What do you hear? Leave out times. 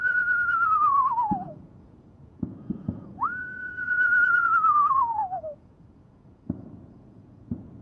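A person whistling an imitation of an eastern screech owl's call.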